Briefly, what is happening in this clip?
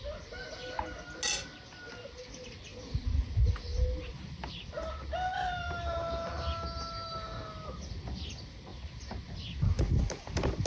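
A rooster crowing.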